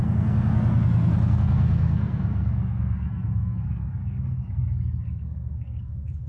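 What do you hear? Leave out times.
A car passing slowly close by.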